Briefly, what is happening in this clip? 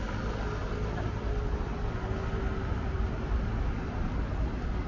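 City street ambience: a steady low rumble of passing road traffic.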